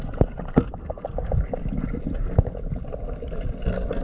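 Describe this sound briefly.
Muffled underwater water noise picked up by a diver's camera: low gurgling and sloshing with irregular knocks and swells as the spearfisher moves through the water.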